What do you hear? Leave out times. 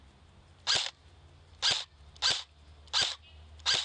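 Airsoft rifle fired in single shots, about eighteen sharp pops. They come first in quick strings of four and three.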